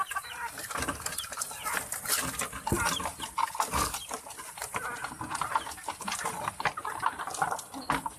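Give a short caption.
Chickens clucking, mixed with pigeons pecking grain and flapping and scrambling on a slatted wooden cage.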